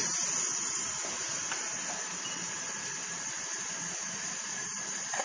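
Pot of water with rice and vegetables heating on an electric coil burner, giving a steady hiss.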